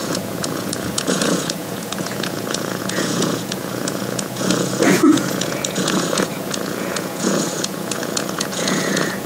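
Domestic cat purring faintly and steadily close up, in slow swells with each breath. One brief louder sound, with a short rise in pitch, comes about halfway through.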